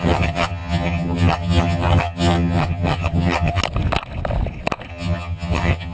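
Irregular knocks, rattles and rubbing from a GoPro Hero2 in its housing strapped to a moving boxer puppy's back, the camera jolting with the dog's movements.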